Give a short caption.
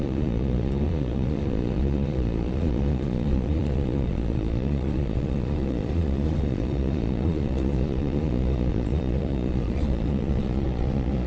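Steady cabin noise of an Airbus A320 in flight on final approach with the landing gear down: a deep, even rumble of airflow and engines with a faint steady hum over it.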